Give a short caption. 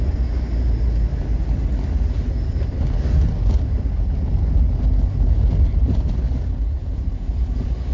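Steady low rumble of motor vehicles travelling on a highway: engine and road noise.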